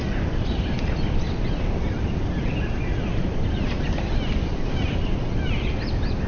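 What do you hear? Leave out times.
Small birds chirping and calling on and off over a steady low outdoor rumble.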